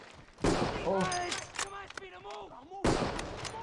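Two loud artillery shell explosions in a war drama's soundtrack, one under a second in and another about three seconds in, each sudden with a rumbling tail, with voices in between.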